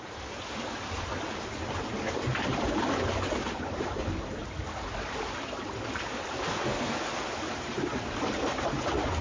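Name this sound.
sea waves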